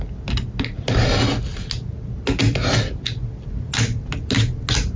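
Craft knife blade drawn along a steel ruler, slicing paper on a cutting mat: a few short scraping strokes, then a quick run of sharp clicks and taps in the second half.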